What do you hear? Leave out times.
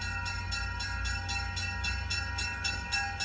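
An MBTA commuter train approaches.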